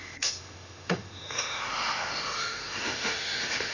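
Two sharp metallic clicks about two-thirds of a second apart from a half-inch-drive torque wrench and 24 mm socket being worked on a Porsche 944 crank bolt. A faint background hiss continues between them.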